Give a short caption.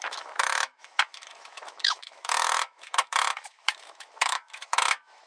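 Irregular metallic clinks, rattles and scrapes of hands and hand tools working in a fuel-pump access hole cut in a pickup's sheet-metal bed.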